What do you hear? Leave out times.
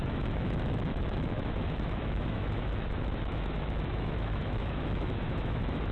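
Audio track recorded by an analog FPV video receiver: an FPV quadcopter's motor whine, wavering in pitch, under loud static hiss.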